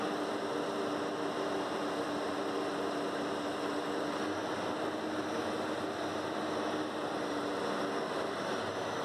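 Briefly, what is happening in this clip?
Scania truck's diesel engine running as it slowly hauls a double-trailer rig.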